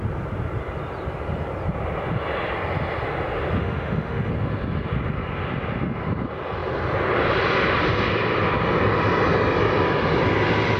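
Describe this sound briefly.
Airbus A330-200 airliner on final approach with its two Rolls-Royce Trent 700 turbofans, growing louder as it comes in low and passes overhead. The engine whine sweeps down in pitch as it goes by, and a rushing hiss peaks as it passes directly above. A steady jet rumble follows as it heads away to land.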